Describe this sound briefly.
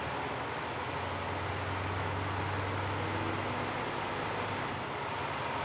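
Kanto Railway KiHa 2200-series diesel railcar pulling away from the platform, its diesel engine running under power with a steady low hum, growing gradually louder as the car starts to roll.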